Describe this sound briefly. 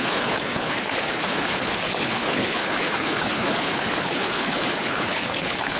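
Steady rain falling.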